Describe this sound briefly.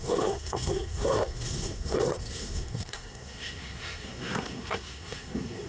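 Cleaver chopping through goat rib bones on a wooden chopping block.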